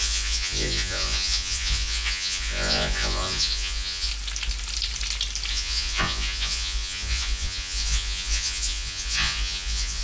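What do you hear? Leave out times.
Potato noodles and corn-flake-coated sausages sizzling as they fry in oil in a pan: a steady hiss, with scattered clicks as the food is turned in the pan.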